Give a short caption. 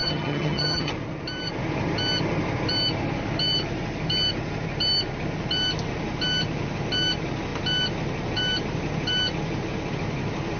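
International semi-truck's diesel engine idling steadily, heard from inside the cab.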